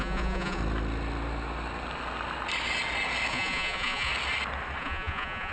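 Wind buffeting the microphone of a bicycle-mounted camera, with a steady low rumble of riding on asphalt, while a car's engine passes close by and fades over the first second or two. About three seconds in, a high hiss cuts in abruptly and stops just as sharply about two seconds later.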